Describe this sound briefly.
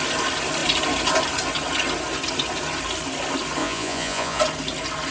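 Sloan Royal flushometer valve flushing a 1974 Kohler Bardon toilet bowl.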